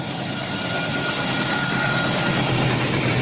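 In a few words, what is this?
diesel train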